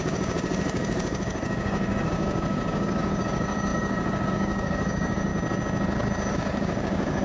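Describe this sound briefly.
Helicopter in flight. For about the first two-thirds, a steady engine whine and hum is heard from inside the cabin. After a sudden change, the louder rotor noise comes from below as it flies overhead with a slung load.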